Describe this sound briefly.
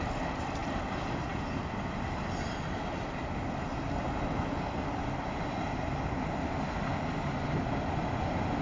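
CSX mixed freight train rolling past, a steady rumble of the cars on the rails.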